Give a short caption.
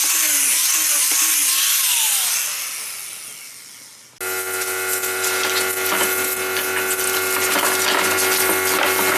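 Handheld electric grinder with a sanding disc sanding pine boards, its motor whine wandering up and down in pitch as it is pressed into the wood.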